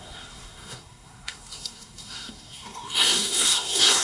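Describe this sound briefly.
A man biting into and chewing a hot battered cauliflower wing, with soft mouth noises.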